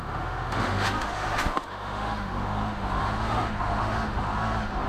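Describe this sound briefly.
Honda SH 125 scooter's single-cylinder engine pulling away.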